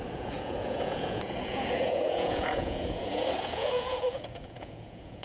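Longboard wheels rolling fast down an asphalt road, a steady rushing noise that swells louder about two seconds in and dies down toward the end.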